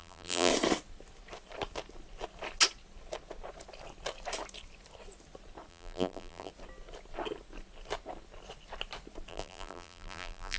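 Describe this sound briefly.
Close-miked eating of wide Chinese glass noodles in spicy sauce: wet chewing and small mouth clicks throughout.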